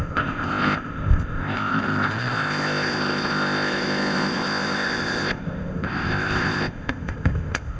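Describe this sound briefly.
Abarth Punto Supersport's 1.4-litre turbocharged four-cylinder engine through a Supersprint racing exhaust, pulling hard through the gears.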